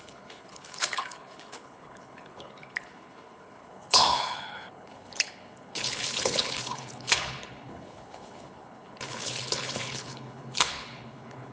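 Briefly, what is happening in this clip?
Kitchen knife slicing raw pork into thin strips on a wooden chopping board.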